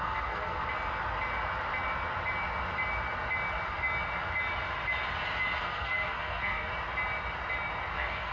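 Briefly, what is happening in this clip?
HO scale model freight train rolling past: a steady running noise of wheels on track.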